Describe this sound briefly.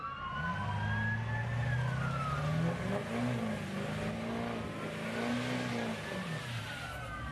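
Diesel pickup truck engine revving hard over and over, each rev climbing and dropping back, while its tyres spin in a burnout. Police sirens wail throughout.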